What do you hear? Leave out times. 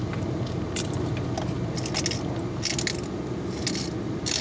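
A person chewing crispy KFC fried food, crunching and crackling in bursts.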